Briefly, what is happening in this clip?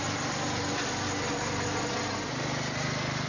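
Old Craftsman riding lawn mower's engine running steadily with a regular throb as the mower drives over and mulches dry leaves.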